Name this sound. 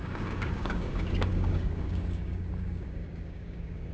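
car engine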